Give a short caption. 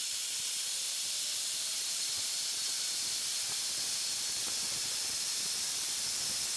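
Zipline trolley pulleys running along the steel cable, heard from the rider's position.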